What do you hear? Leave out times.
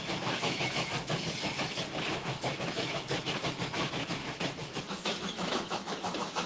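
Steam train chugging along, heard from a carriage doorway: a rapid, even beat with the clatter of the running train.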